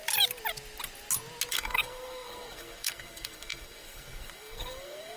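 Light clicks and taps on the sheet-metal firewall as a marker traces the cutout outline, with a few short squeaks early on.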